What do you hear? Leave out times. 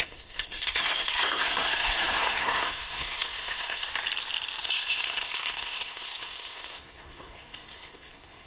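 Dumplings deep-frying in a pot of hot oil.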